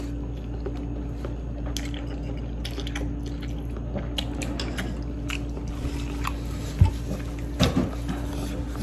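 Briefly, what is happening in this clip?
A man chewing and slurping noodles in broth.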